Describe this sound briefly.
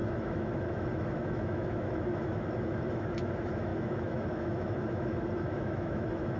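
Steady cockpit noise of a Challenger 350 business jet on final approach: airflow and engine noise with a steady low hum.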